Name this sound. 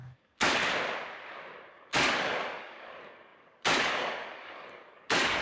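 rifle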